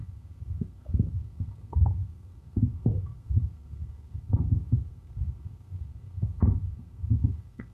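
Hands squeezing and kneading a lump of slime on a table close to the microphone: irregular soft squelches and low thumps, one or two a second.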